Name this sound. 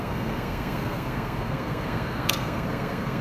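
screwdriver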